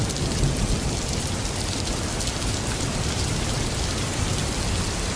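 Heavy rain falling steadily, an even hiss with a low rumble underneath, cutting off suddenly at the end.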